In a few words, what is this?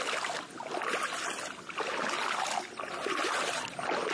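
water splashing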